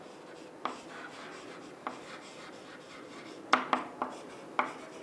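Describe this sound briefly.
Chalk writing on a blackboard: a series of sharp, irregular taps as the chalk strikes the board, between soft scratching strokes.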